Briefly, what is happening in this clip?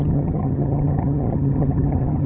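Steady rumble of wind buffeting the microphone and road noise from a bicycle riding along a concrete path, with a few light clicks and knocks.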